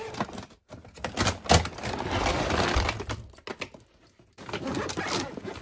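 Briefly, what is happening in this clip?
Rustling of a large plastic bag of dry dog food as its zip is opened and a small jar is pushed inside to scoop up kibble, in several noisy stretches with brief pauses.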